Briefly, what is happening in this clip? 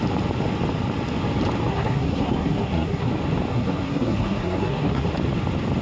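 Steady rush of wind over an action camera's microphone on a road bike coasting downhill at close to 40 mph.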